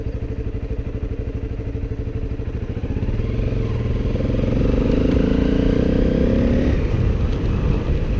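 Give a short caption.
Motorcycle engine running steadily under way.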